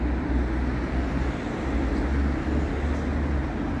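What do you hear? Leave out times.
Steady city street noise of passing traffic, with wind rumbling on the microphone.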